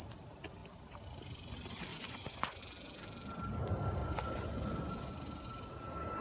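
Airplane passing overhead: a low engine rumble with a thin steady whine that comes in about halfway through and grows louder. Under it, the steady high buzz of insects.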